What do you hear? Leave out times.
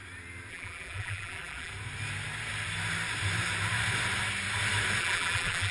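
Snowmobile engine running under throttle with a wavering pitch.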